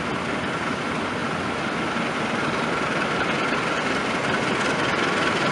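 Diesel locomotive hauling a passenger train on its approach, a steady engine drone and rail rumble that grows slowly louder.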